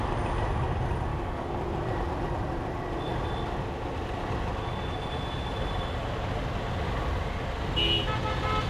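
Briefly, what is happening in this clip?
Steady road and engine noise from riding a motorcycle through busy city traffic, with a few short vehicle horn toots.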